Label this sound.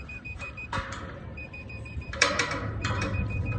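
satellite finder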